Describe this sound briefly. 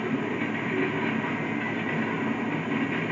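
A coal train's hopper cars rolling past: a steady noise of steel wheels running on the rails.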